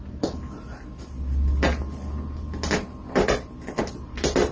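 A handful of faint, irregular taps and knocks, two of them close together near the end, over a low rumble.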